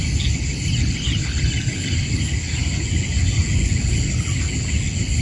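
Night chorus of crickets trilling steadily and high-pitched over a low rumble. The chorus stops abruptly about five seconds in.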